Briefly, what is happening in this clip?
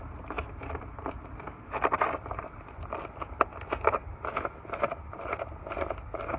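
Hands working wires loose at a circuit breaker on a wiring panel: irregular small clicks, rustles and scrapes of wire and plastic, over a low steady hum.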